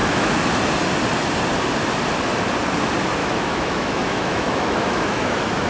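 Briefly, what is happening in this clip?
Sea surf breaking and washing over a rocky shore, a steady rushing roar of water.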